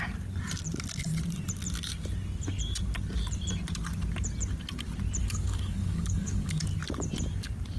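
Chewing crunchy sour fruit with chili salt: irregular sharp crunching clicks over a steady low hum, with faint high chirps like small birds.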